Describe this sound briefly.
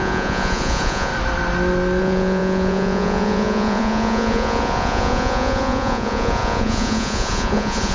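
Supercharged Lotus Exige's engine at full throttle, heard from inside the cockpit: the pitch climbs as it revs out and drops sharply at each upshift.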